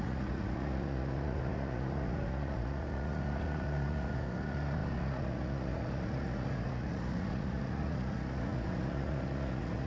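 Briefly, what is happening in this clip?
ATV engine running steadily at low trail speed, its pitch wavering slightly with the throttle.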